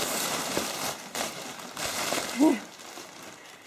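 Clear plastic packaging crinkling and rustling as a hand rummages through it inside a cardboard box, dying away near the end.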